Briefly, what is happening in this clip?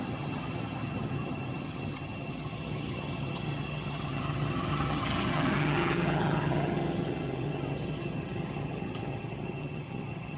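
A motor vehicle passing along the road.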